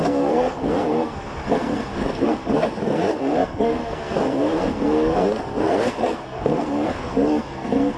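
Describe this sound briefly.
Dirt bike engine revving hard up and down as it is ridden over rough trail.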